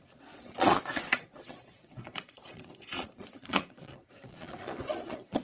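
Cardboard box of a toy track set being handled and opened: irregular rustling, scraping and knocks, loudest about a second in.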